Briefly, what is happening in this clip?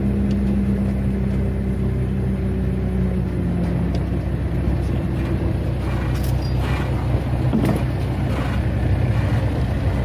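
Distant motorboat engine droning, its pitch slowly falling as it fades out, over a steady low hum.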